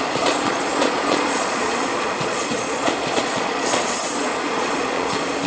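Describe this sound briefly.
Taiwan Railway EMU3000 trainset, hauled by the E237 electric locomotive, rolling slowly past the platform as it arrives, with steady wheel-on-rail noise.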